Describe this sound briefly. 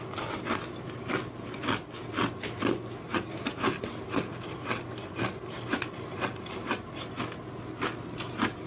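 A mouthful of powdery white ice being bitten and chewed close up.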